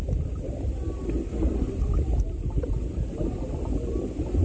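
Low, muffled rumble of water heard through an underwater camera, steady and without distinct events.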